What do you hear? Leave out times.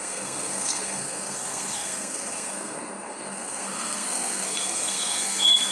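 Homemade self-balancing scooter's max-speed buzzer sounding a single high steady tone.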